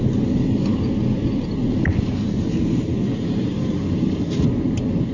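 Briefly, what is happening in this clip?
Steady low road rumble of a car heard from inside the cabin as it moves along.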